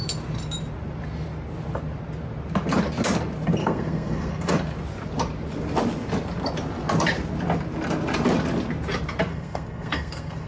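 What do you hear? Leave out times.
Scattered knocks and clunks as a Toro TimeMaster push mower is handled and tipped over onto its side.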